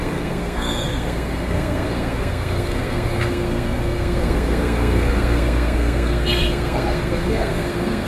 Sanfeng Central St., Kaohsiung City - Shopping Street
Traditional goods and food shopping street, Traffic Sound